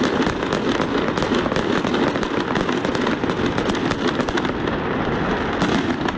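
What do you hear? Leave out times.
Fireworks display: aerial shells and fountains of sparks going off in a dense, continuous barrage of bangs and crackling.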